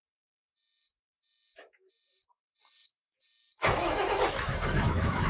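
Truck's dashboard warning buzzer beeping with the ignition on, high short beeps about every two-thirds of a second, then the diesel truck engine is cranked and fires up about four seconds in, running loudly before settling toward idle near the end as the beeps carry on more faintly.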